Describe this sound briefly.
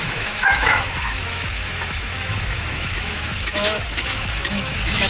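A metal ladle stirs and scrapes cauliflower and carrots frying in an iron karahi.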